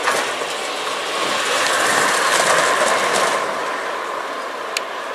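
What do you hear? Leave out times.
Engineless gravity racing karts rolling fast downhill on tarmac. Two passes of tyre and wheel noise swell and fade.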